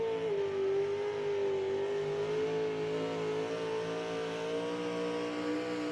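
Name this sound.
tractor engine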